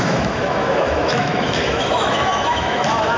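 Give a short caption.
Indoor futsal play in an echoing hall: a ball is kicked and bounces on the wooden floor with sharp knocks, over players and spectators shouting.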